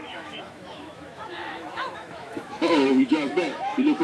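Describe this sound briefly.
Several sideline voices talking and calling out over one another.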